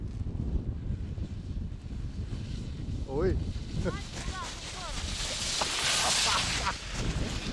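Wind buffeting the microphone: a steady low rumble, with a louder hissing gust about five seconds in.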